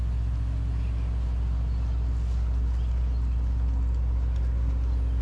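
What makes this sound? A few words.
engine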